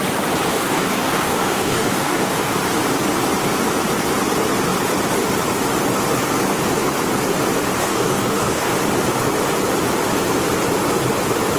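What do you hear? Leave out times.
Shallow rocky mountain stream rushing steadily over stones.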